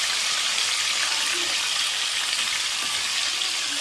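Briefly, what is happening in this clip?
Boiled onion sizzling in smoking-hot oil in a pot, a steady crackling hiss; the fat is hot enough to spit.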